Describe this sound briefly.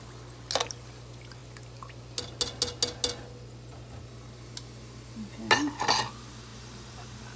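Utensil clinking and knocking against a cast iron skillet and a plate as deep-fried pork ribs are lifted out of the oil.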